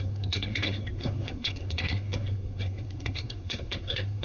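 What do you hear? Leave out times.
Adjustable wrench clinking and clicking against the terminal nuts and studs of a 12 V battery disconnect switch as the cable nuts are tightened, in irregular metallic ticks over a steady low hum.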